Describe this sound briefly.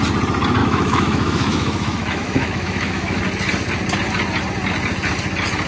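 Small engine on a wheeled machine at a concrete pour, running steadily with a fast, even chugging beat.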